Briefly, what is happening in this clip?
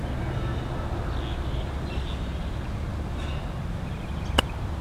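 Wind rumbling on the microphone outdoors, with birds chirping.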